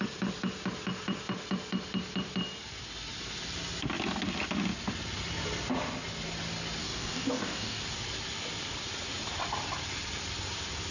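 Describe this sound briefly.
Jeweller's wooden mallet tapping a ring on a steel ring mandrel to round out a ring dented by long wear.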